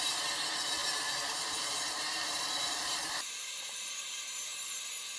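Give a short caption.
Angle grinder grinding down a 6010 root pass weld on steel pipe, cleaning the root before the hot pass.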